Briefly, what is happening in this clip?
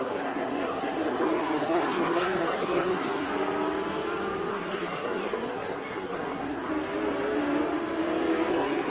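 A pack of Mod Lite dirt-track modified race cars at racing speed, several engines revving together and rising and falling in pitch as they go around the oval.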